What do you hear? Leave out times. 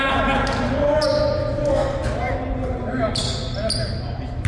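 A basketball bouncing on a hardwood gym floor and sneakers squeaking during play, with players' indistinct shouts echoing through the large hall.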